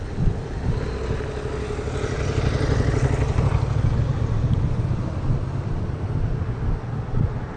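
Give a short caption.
City street ambience heard while walking: a steady low traffic rumble.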